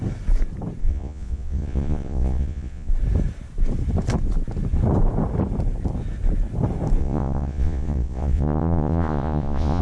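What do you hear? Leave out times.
Wind buffeting the microphone in a loud, uneven low rumble, with scattered sharp clicks of stones underfoot as someone walks over loose limestone rock.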